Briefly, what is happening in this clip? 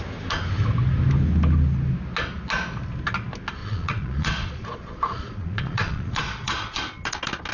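A hammer tapping over and over on a socket and extension used as a driver, seating the block heater sleeve into the freeze plug hole of a tractor's engine block. Many sharp metallic taps come at an irregular pace, with metal scraping and clinking in between.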